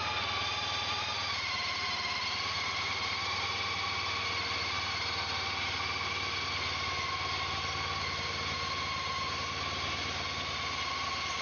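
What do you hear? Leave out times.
Honda ST1300's 1261 cc V4 engine idling steadily.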